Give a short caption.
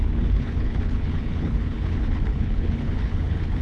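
Pickup truck's engine running steadily under a constant rumble of tyres on a wet mud-and-gravel road, heard from inside the cab, with a hiss of rain and spray.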